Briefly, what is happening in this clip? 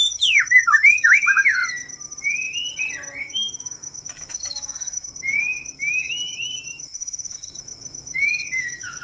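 White-rumped shamas (murai batu), a courting male and female, calling back and forth in short rising and falling whistled phrases that come in quick runs with brief gaps. A steady high cricket trill runs underneath.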